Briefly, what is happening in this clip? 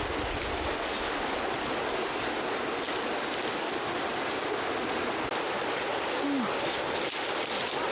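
Steady rush of flowing stream water under a constant high insect drone, with scattered light crackles of dry leaves and twigs underfoot.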